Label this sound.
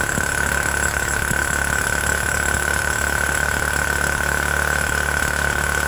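hammer drill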